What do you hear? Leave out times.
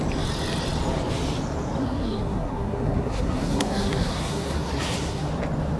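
Spinning reel being cranked in short spells while a hooked fish is played on a bent float rod, a whirring with a few light clicks, over a steady low rumble of wind on the microphone.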